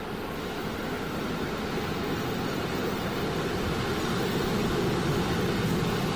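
BLS push-pull passenger train approaching on the rails, its wheels rumbling steadily and growing louder as it nears. A single sharp click sounds near the end.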